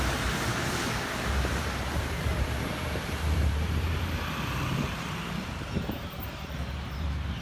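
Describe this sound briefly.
A flatbed crane truck driving past close by.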